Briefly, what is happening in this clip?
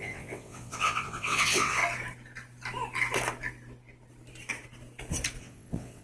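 Irregular clicking and clattering of four-week-old puppies scrambling over each other in a towel-lined plastic pool.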